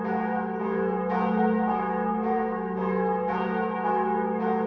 Church Kostel sc. Vojtecha, Prague - Church Bells at noon in Prague
Bells from the church at 12:00 on Sunday, recorded from the street.
Light wind sometimes.
Church Kostel sc. Vojtecha, Prague 1
Recorded by an ORTF setup Schoeps CCM4 x 2 on a Cinela Suspension + Windscreen
Sound Devices mixpre6 recorder
GPS: 50.078476 / 14.415440
Sound Ref: CZ-190303-002
Recorded during a residency at Agosto Foundation in March 2019